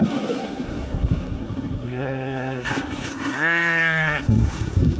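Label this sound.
sheep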